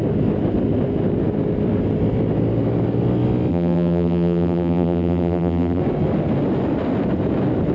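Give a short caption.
Ducati 1199 Panigale's Superquadro 90-degree V-twin engine running hard on a track lap. Its pitch rises in repeated sweeps under acceleration and steps back down at gear changes and when slowing for corners.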